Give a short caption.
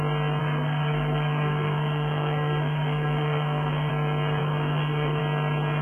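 Steady low electrical mains hum with a few fainter higher tones above it, unchanging throughout.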